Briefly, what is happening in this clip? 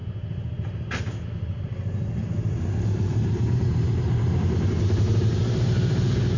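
Volvo B215RH hybrid city bus heard from inside the passenger cabin while driving.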